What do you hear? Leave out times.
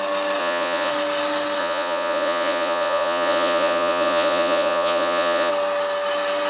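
Small electric screw oil press running steadily while it presses almonds: a constant motor hum and whine with a gritty grinding hiss as the screw squeezes out the oil and pushes out the pressed cake.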